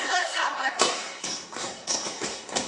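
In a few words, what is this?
cheer chant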